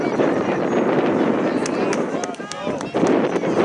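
Outdoor soccer-match ambience: indistinct calling and chatter from players and spectators over a steady low rushing noise. A few sharp ticks come in the second half.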